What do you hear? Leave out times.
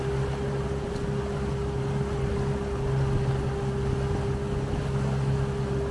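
Outboard motor of a Tahoe T16 boat running steadily underway, a constant hum with wind and water noise over it.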